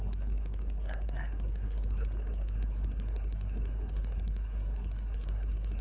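Steady electrical mains hum picked up by the recording: a low, unchanging buzz with evenly spaced overtones.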